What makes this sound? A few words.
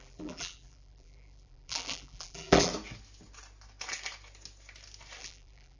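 plastic packaging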